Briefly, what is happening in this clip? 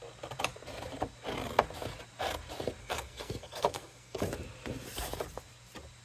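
Scissors cutting paper: a run of irregular snips and paper rustling.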